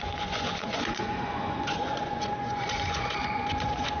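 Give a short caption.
Sheets of paper being unfolded and handled, rustling and crackling in short bursts.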